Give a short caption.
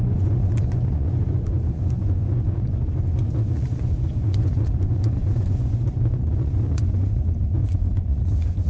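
Steady low rumble inside a car's cabin with the car running, with a few light clicks over it.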